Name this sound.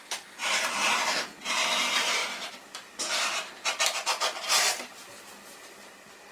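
rotary cutter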